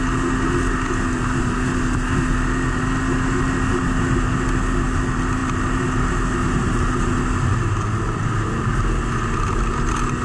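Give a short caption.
Snowmobile engine and track running at steady cruising speed on a groomed trail. The engine note holds level, with three brief throttle changes.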